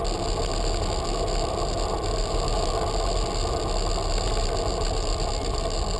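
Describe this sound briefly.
Riding noise of a bicycle heard through a GoPro mounted on the bike: a steady rolling and rattling din from the tyres and the vibrating camera mount.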